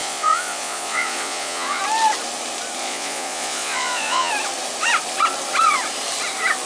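Smooth-coated otters chirping and squeaking: many short, high calls, growing louder and denser in the last few seconds, over a steady background hiss.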